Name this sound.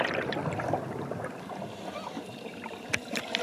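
splash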